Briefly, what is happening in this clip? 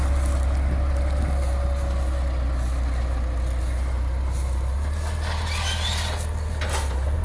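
Tractor engine running steadily while pulling a no-till seed drill through a field.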